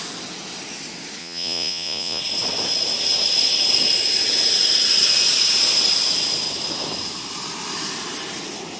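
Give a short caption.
Panavia Tornado's twin RB199 turbofan engines roaring at takeoff power, rising in level.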